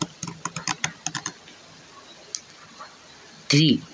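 Ballpoint pen writing on ruled paper close to the microphone: a quick run of short taps and scratches for about a second and a half, then a single tick.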